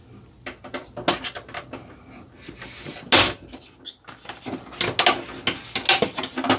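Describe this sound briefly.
Plastic casing of a laser printer being handled and turned over on a table: irregular clicks, knocks and scrapes of hard plastic, with a few sharper knocks now and then.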